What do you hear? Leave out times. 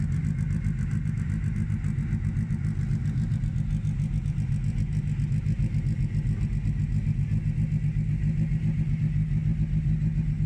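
Lancia Delta S4 race car's engine idling steadily.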